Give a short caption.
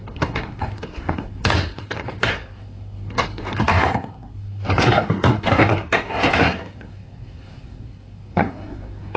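Hard plastic toy playset and track pieces being handled and fitted together: clusters of clicks, clacks and knocks separated by short pauses.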